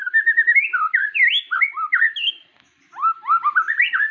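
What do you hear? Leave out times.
White-rumped shama (murai batu) singing.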